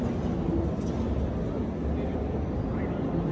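Steady low rumbling noise with indistinct voices mixed in.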